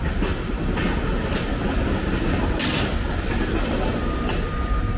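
Low, steady rumble of road traffic, with a single sharp click or knock about halfway through.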